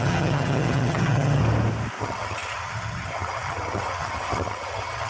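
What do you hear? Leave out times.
A boat's engine running with a steady low hum over rushing water and wind.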